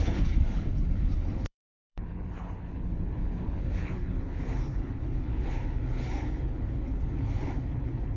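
Steady engine and road rumble of a moving car, with the sound cutting out completely for a moment about one and a half seconds in.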